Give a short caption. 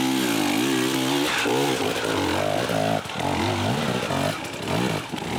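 Enduro dirt bike engines revving hard under load on a steep climb. The pitch surges up and drops again over and over as the throttle is blipped.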